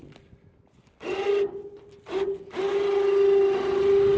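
Electric ATV winch motor on a truck-bed crane whining under load: two short bursts, then running steadily from a bit past halfway, paying out cable to lower a heavy log.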